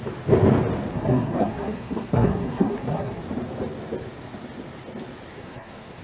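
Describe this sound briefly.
Thunder rumbling over steady rain.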